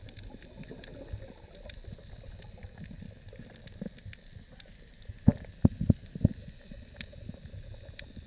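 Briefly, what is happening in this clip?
Underwater ambience picked up by a camera in a waterproof housing: a muffled low water rumble with scattered faint clicks and crackles.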